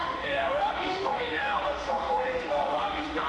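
People talking, the words not clear enough to make out, over a steady low hum.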